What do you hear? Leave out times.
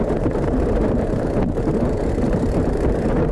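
Mountain bike riding over a rough dirt-and-stone forest trail, heard from a camera on the rider: a loud, continuous rumble and rattle of tyres and bike over the bumps.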